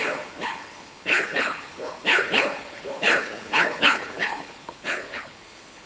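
A dog barking, a quick run of barks that often come in pairs, stopping shortly before the end.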